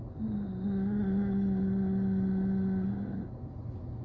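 A woman humming one long, even "hmm" with her mouth closed while she thinks, lasting about three seconds, over a low steady background hum.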